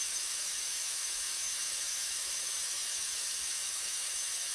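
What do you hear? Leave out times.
Loud, steady hissing noise, heaviest in the high pitches, with a faint thin high whine running through it.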